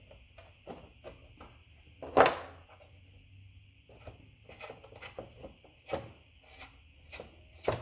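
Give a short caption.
Small irregular metal clicks and scrapes of nuts and washers being turned off by hand from the terminal studs of a golf cart contact board.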